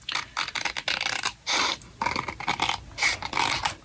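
Scissors cutting paper: a quiet, irregular run of short rasping snips.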